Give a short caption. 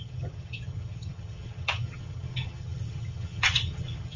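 Tempering frying in hot oil in a pan, with mustard seeds, chana dal, curry leaves and broken dried red chillies.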